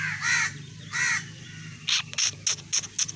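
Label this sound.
bird calls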